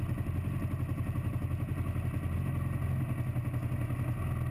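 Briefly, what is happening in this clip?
Dirt bike engine revving up and down as it rides, its pitch rising and falling several times.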